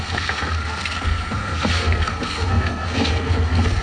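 Surfski paddling in choppy water: the paddle blades splash in and out with each stroke, regularly about once a second or faster, over water slapping the hull and wind rumbling on the microphone.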